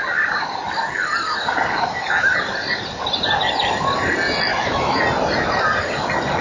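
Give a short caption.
Frogs and birds calling at a waterhole in a continuous chorus of overlapping croaks and chirps.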